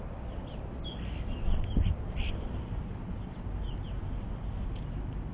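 Small garden birds feeding on the ground give short, high chirps, clustered in the first half and scattered later. A dull thump about two seconds in sits over a steady low rumble.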